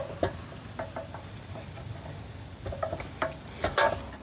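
Scattered light metallic clicks and taps as a metal conduit pipe is gripped and twisted by hand in the hub on top of a meter base, being worked loose after it was driven in too far. One sharp click about four seconds in is the loudest.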